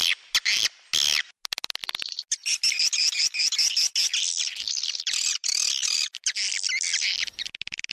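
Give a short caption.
Swiftlet lure-call recording.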